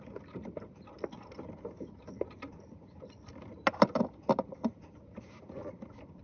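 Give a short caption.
Scattered clicks, taps and small rattles of metal parts being handled while a fuel-tank sending unit's float arm is measured, screwed and fitted.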